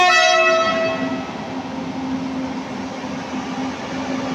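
ETR 500 Frecciarossa high-speed train sounding its two-tone horn, which steps to a different note just after the start and dies away about a second in. The train then keeps rolling slowly in alongside the platform with a steady, quieter running noise and low hum.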